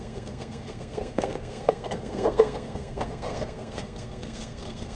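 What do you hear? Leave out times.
A scratch-off card being scratched off inside a cardboard box.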